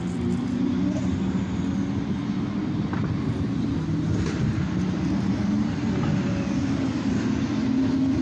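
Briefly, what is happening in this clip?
Motor vehicle engines running steadily, their pitch wavering.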